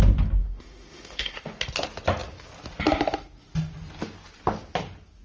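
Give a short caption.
A door being worked by its round knob.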